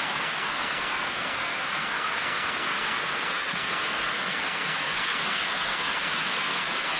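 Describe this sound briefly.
Steady rushing of running water, like a burn or small waterfall beside the path.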